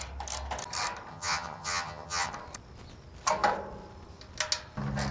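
Screwdriver turning screws out of the sheet-metal side of a flat top grill: a run of short clicks and scrapes, about two a second.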